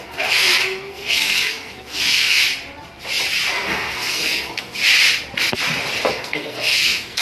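Copper winding wire being worked and pulled loose from an old welding machine's transformer coil: rhythmic rasping scrapes about once a second, with two sharp clicks in the second half.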